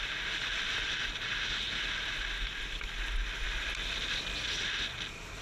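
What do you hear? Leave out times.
Off-road motorcycle engine running while riding a rough gravel track, heavily mixed with wind buffeting the microphone.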